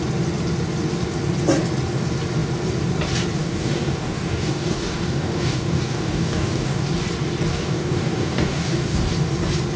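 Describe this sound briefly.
Fresh mushrooms and chicken frying in a pan on a gas stove, with a steady sizzle.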